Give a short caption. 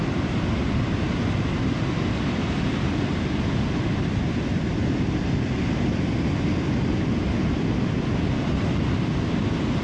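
Ocean surf breaking on a sandy beach: a steady, deep rushing of waves that holds an even level throughout.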